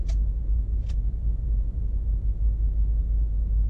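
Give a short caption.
Jeep Wrangler driving on a rough forest dirt road, heard from inside the cab as a steady low rumble.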